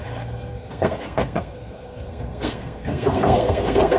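Hard clicks and knocks from a ring light and its stand being handled: a few single knocks, then a burst of clattering about three seconds in.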